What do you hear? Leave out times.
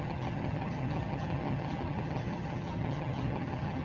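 Cummins ISL9 diesel engine of a NABI 40-SFW transit bus, heard from on board, running steadily at an unchanging pitch, with a few faint clicks and rattles.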